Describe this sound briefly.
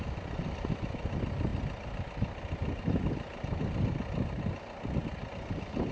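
Distant Airbus A320-200 jet engines on final approach.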